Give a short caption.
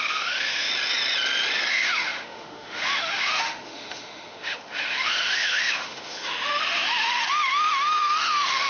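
Electric motor and gear drive of an RC rock crawler whining in repeated bursts as it is throttled on and off, the pitch rising and falling with speed.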